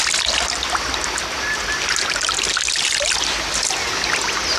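Clear, shallow stream trickling, with water splashing and dribbling from cupped hands back into it.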